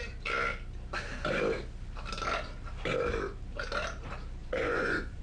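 Deliberate human burps in a rapid series, about eight short burps one after another, each a brief throaty belch.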